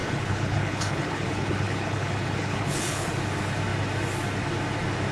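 A running fan's steady low hum and even rushing noise, with a few faint, brief rustles or clinks as ingredients go into a steel pot.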